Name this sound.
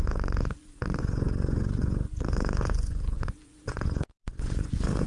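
cat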